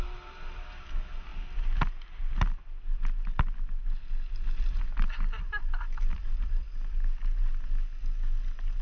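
Wind buffeting a helmet-mounted camera's microphone as a downhill mountain bike rolls down a start ramp onto a gravel track, with tyre noise and rattle. A few sharp knocks come from the bike about one and a half to three and a half seconds in.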